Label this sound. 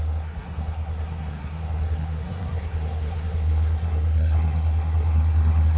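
freight train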